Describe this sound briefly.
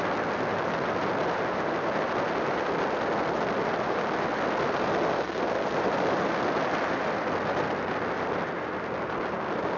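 Wind rush and road noise on a motorcycle-mounted camera at riding speed, with the motorcycle's engine running underneath.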